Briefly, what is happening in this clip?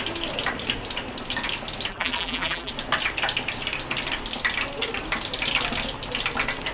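Chapli kabab deep-frying in hot oil: a steady sizzle with dense, irregular crackling pops.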